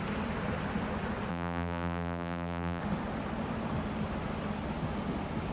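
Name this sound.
river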